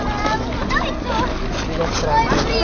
Koseški bajer, Ljubljana, Slovenija - Otroško igrišče zraven Koseškega bajerja
Lep, sončen dan, otroška igra. Posneto s Sony PCM-M10